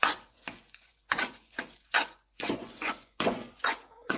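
A spatula stirs and scrapes grated carrot halwa around a hot pan in quick repeated strokes, about two or three a second. The mix sizzles in ghee and melted sugar as it fries.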